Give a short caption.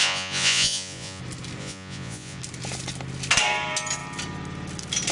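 Steel lifting chain clinking and rattling in irregular bursts as it is handled and looped over a forklift fork, over the steady hum of the forklift's engine idling.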